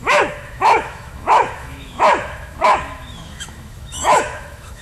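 A boxer barking six single, loud barks, five in steady succession and then one more after a pause, demanding the squeaky ball.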